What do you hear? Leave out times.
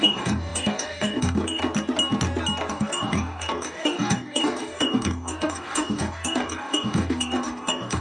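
Traditional Gulf folk wedding percussion: deep drums beating a steady rhythm under dense sharp strokes, with a bright metallic ring struck again and again.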